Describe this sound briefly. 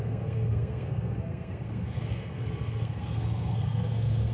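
Motorboat under way: a steady low rumble of its engine mixed with the rush of water past the hull.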